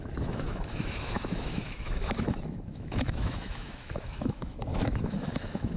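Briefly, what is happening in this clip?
Wind rushing over the camera and tyres rumbling on a dirt trail during a fast mountain-bike descent.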